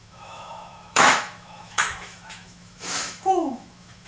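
A thrown ping-pong ball landing and bouncing: a sharp click about a second in, a second smaller click a second later and a faint third one, the bounces coming closer together. Near the end a short falling vocal exclamation.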